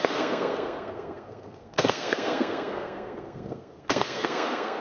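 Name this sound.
rifle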